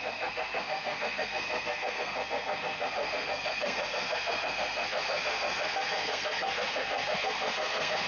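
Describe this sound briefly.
Small steam tank locomotive, an SECR P-class 0-6-0T, working a train, its rapid regular exhaust beats growing steadily louder as it approaches.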